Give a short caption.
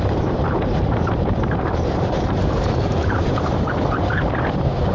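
Steady wind and road noise of travel, a loud low rumble with a constant hum.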